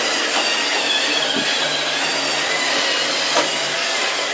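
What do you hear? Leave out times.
iRobot Roomba 620 robot vacuum running on carpet: a steady whirring rush of its vacuum motor and brushes with a high whine. A few sharp knocks come now and then as it works along furniture.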